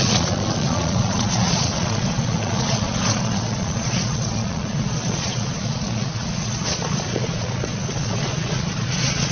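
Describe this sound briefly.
Steady low rumble of motor-vehicle engine or traffic noise.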